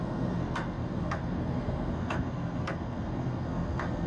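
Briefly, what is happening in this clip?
Steady machine hum of an air-conditioning condensing unit running, with light sharp clicks, often in pairs, as a tubing cutter is worked around the copper suction line to cut out the filter drier.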